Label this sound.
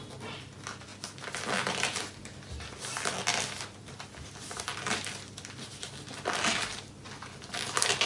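plastic bag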